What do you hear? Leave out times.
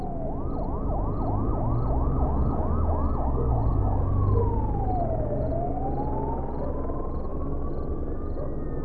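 Several emergency-vehicle sirens wailing at once, their pitches rising and falling slowly and crossing over each other.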